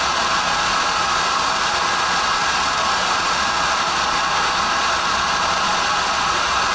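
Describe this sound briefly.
Handheld hot-air gun blowing steadily, its fan and heater running at an even level without change, as it heats a laptop motherboard's BGA graphics chip to reflow the solder.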